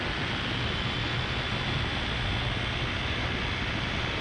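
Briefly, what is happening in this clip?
Steady propeller and engine noise of a paramotor in flight and the camera drone flying close alongside it, with a faint wavering high whine over the even rushing noise.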